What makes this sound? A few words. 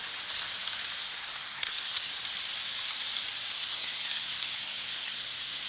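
model train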